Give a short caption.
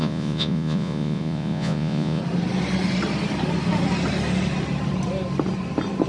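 A steady low engine-like drone, with a few sharp metallic clinks of hand tools against the floor and parts.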